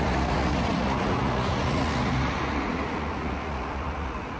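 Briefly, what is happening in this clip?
Cars driving past close by on an asphalt road.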